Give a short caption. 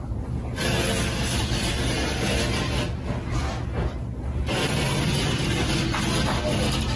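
Excess carpet being cut off along the base of a wall after stretching: a blade drawn through the carpet backing in repeated scratchy cutting strokes, with short pauses between runs.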